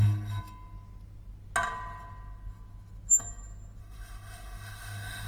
Sound effects > Other
Bowing metal newspaper holder with cello bow 6
Bowing the newspaper holder outside our apartment door. It's very resonant and creepy.
metal, atmospheric, scary, bow, fx, effect, eerie, horror